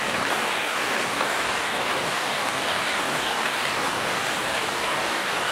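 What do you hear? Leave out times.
Steady rain falling on jungle leaves: an even hiss with many small drop ticks.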